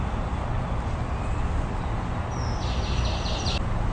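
Outdoor background noise: a steady low rumble, with a short high-pitched trill from about two seconds in, lasting just over a second.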